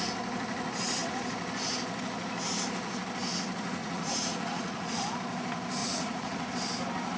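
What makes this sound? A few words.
steam locomotive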